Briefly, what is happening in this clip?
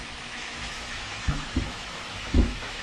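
Small fish frying in hot oil in a pan, a steady sizzle, broken by a few short dull knocks.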